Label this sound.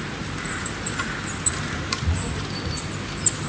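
bird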